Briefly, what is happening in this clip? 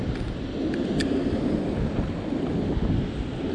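Steady low rumble of water rushing over a spillway, mixed with wind buffeting the microphone.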